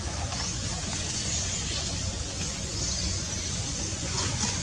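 Steady outdoor background: a constant low rumble with a faint high hiss and a few faint, brief chirps.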